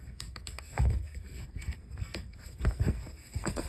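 Handling noise from a plush dancing cactus toy being gripped and moved about: scattered clicks, with a dull thump about a second in and another near three seconds, and quicker clicking near the end.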